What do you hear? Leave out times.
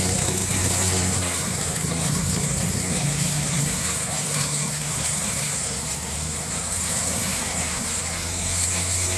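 Engine of a small homemade wooden speedboat running at speed across choppy water.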